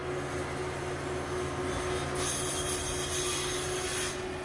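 A heavy diesel machine's engine runs steadily underneath. From about two seconds in, a rough scraping hiss lasts about two seconds.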